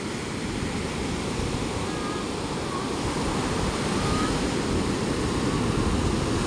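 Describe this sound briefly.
Ocean surf breaking offshore and washing up the sand in a steady rushing wash.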